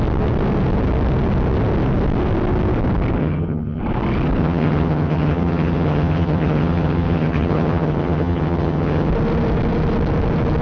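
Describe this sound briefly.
A camera drone's motors and propellers running, very loud and close through its own onboard microphone: a steady buzzing hum that wavers slightly in pitch.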